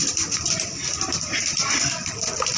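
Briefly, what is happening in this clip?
Dry leaves and twigs rustling and crackling as they are pushed by hand into a small leaf fire burning under an iron wok, with many short, irregular clicks and crackles.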